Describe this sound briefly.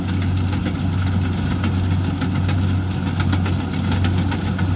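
Kubota tracked rice combine harvester's diesel engine running steadily as the machine cuts rice, growing somewhat louder as it comes closer.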